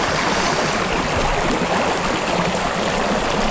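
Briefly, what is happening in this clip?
Small mountain creek running over rocks and shallow riffles: a steady rush of flowing water.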